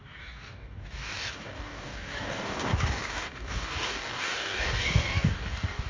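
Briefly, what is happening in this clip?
Traxxas T-Maxx RC monster truck's electric motor and spur-and-pinion gears whining, the pitch rising and falling as the truck speeds up and slows over several runs, with scattered clicks. The owner suspects a gear mesh that is too tight, with the pinion pressed hard against the spur gear.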